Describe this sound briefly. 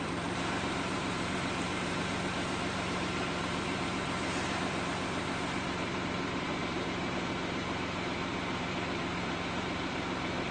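Fire engine's diesel engine running steadily, driving the pump that feeds the hose line.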